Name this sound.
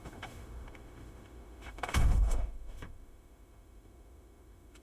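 car door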